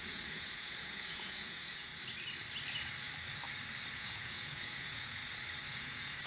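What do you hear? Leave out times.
Steady, unbroken chorus of late-summer insects in woodland, a continuous high-pitched drone.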